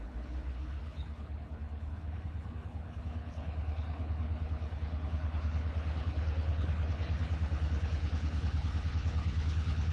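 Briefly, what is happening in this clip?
Approaching train locomotive.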